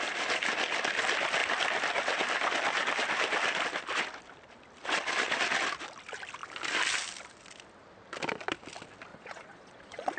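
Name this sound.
gold pan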